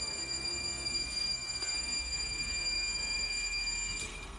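EZhit induction heater running while heating a steel bolt inside its coil, giving a steady high-pitched whine with a faint low hum. The whine cuts off suddenly about four seconds in when the heater stops.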